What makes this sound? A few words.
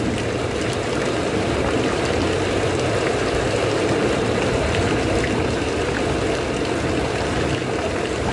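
rain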